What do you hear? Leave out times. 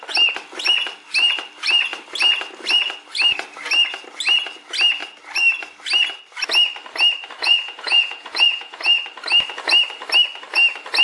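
Paper bird-box automaton tweeting as its crank-driven bellows pump.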